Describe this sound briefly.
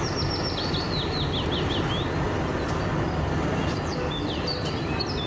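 Two crawler bulldozers running steadily as they push soil, a dense engine rumble.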